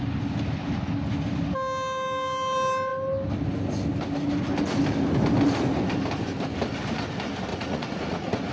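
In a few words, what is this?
diesel train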